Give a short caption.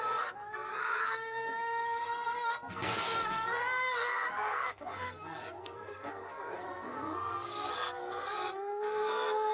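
A flock of chickens clucking and calling continuously, with a few longer drawn-out calls among the clucks.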